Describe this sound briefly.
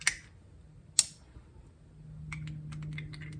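Light metallic clicks of a Colt-style single-action revolver being loaded at half cock: the cylinder is turned by hand chamber by chamber and fired brass cases are slid in through the loading gate.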